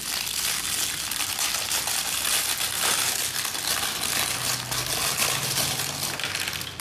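Crinkly wrapping around a small toy accessory being pulled open and crumpled in the hands, a continuous run of rustling crackles.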